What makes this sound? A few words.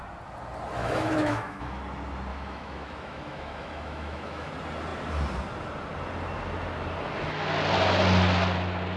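siren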